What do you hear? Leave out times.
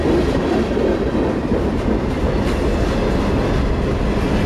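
Freight train cars (tank cars, coal gondolas and covered hoppers) rolling past at close range: steel wheels on the rails making a steady, loud noise.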